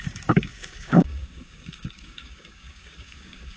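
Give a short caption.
Underwater sound of a spearfishing dive.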